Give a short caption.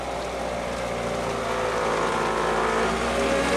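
Skid-steer loader's engine running as the machine drives up and passes close by, growing steadily louder with a slightly wavering pitch.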